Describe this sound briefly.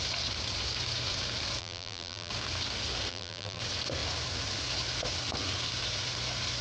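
Onion, bell pepper, olive and garlic pieces sizzling steadily in hot coconut oil in a metal pot, with many small pops.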